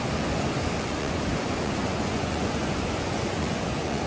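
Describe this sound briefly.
Ocean surf breaking and washing up a sandy beach: a steady, loud rushing noise.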